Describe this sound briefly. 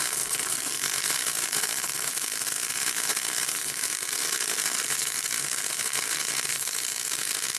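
MIG welding arc crackling and hissing steadily as a bead is laid along a metal joint.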